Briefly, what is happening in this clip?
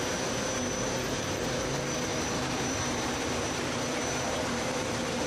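Belt-driven paper slitting and rewinding machine running steadily, its electric motor and belt drive giving an even whir with a constant hum and a thin high whine.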